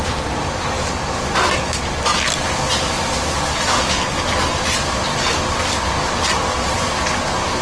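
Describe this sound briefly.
Cleaver knocking and scraping against a wooden chopping board while a large fish is filleted, with a handful of irregular sharp taps over a steady low rumble.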